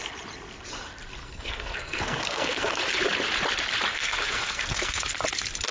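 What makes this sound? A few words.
water splash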